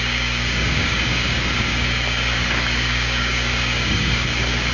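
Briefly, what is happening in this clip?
A steady low hum with an even hiss, with a few faint ticks; no distinct event.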